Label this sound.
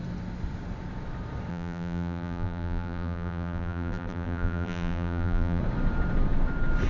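reversing alarm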